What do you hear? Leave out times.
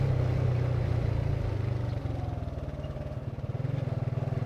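Small motorcycle engine running while riding along a street.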